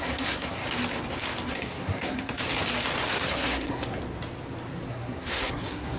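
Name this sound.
wrapping rustle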